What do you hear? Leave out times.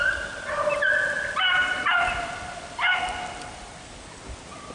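A pack of beagles in full cry, many hounds baying at once as they run a scent line in a chase.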